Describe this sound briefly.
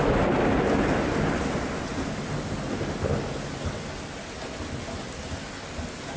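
Steady rain with two rolls of thunder.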